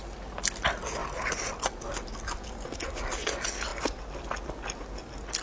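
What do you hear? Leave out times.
Close-miked biting and chewing of a grilled sausage, a run of short wet mouth clicks and smacks.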